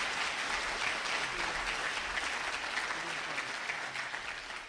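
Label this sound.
applause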